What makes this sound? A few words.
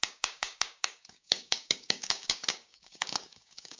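candy wrapper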